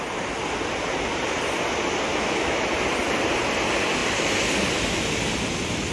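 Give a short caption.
Sea surf washing onto a pebble shore.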